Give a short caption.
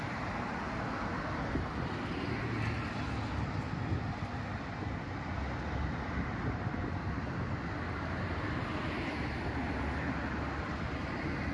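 Steady road traffic noise: car engines and tyres on a multi-lane road, heard from a moving vehicle, with a constant low rumble.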